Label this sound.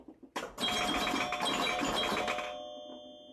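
chimes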